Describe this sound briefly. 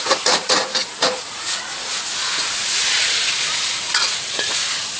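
Stir-fried noodles sizzling in a wok over a high gas flame, with a metal ladle scraping and clanking against the wok in repeated sharp strikes.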